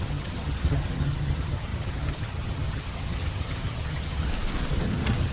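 Wind buffeting the microphone in gusts: a low rumble that swells about half a second in and again near the end, over a steady hiss.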